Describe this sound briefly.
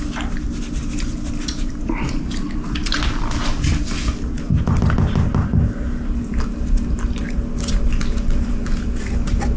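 A chihuahua chewing and biting on a piece of chicken.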